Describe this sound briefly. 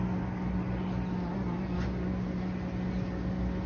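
Steady machine hum: a motor or pump running with a constant low drone that does not change in pitch or level.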